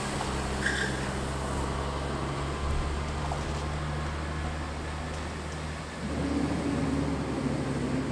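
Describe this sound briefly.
Water truck's Caterpillar C7 diesel engine running.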